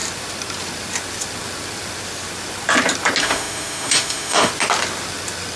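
Small metal clicks and scrapes of a screwdriver working a spring down inside a vintage truck's turn-signal housing. A few faint ticks come first, then a cluster of sharp clicks about two and a half to four and a half seconds in, the loudest two about half a second apart.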